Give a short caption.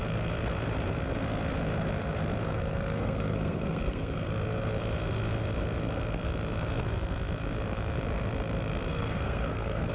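Racing kart's single-cylinder four-stroke Clone engine, recorded onboard, running hard at high, nearly constant revs through the laps, with a steady drone that wavers only slightly in pitch.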